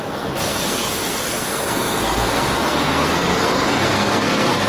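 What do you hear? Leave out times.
Class 156 Sprinter diesel multiple unit pulling away from the platform.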